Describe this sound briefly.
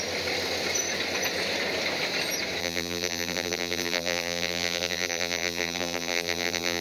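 Crawler bulldozer working, its diesel running steadily while the steel tracks squeal and clank.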